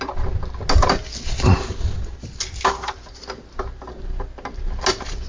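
Flush cutters snipping the excess leads of a newly soldered capacitor on a circuit board: a few sharp clicks, the loudest near the end, among small handling taps.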